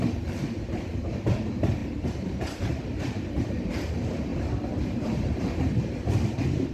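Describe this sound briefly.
Passenger train running along the track, heard from on board: a steady low rumble with irregular clicks and knocks as the wheels pass over rail joints.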